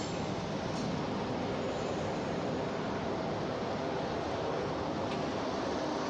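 Indian Railways double-decker passenger coaches passing close by: a loud, steady rumble of steel wheels on the rails, with a few faint clicks.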